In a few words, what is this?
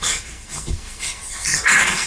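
dogs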